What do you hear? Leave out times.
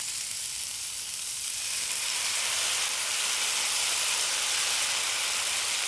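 Vietnamese rice-flour crepe batter sizzling in a hot oiled skillet over frying meat and shrimp filling.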